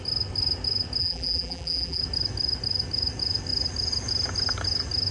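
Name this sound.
cricket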